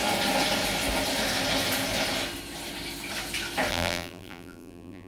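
Kitchen tap running into the sink, shut off about four and a half seconds in.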